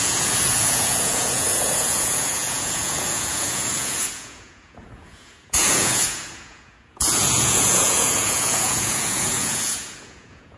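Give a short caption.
Gravity-feed compressed-air paint spray gun hissing in five trigger-pulled passes while painting a metal panel.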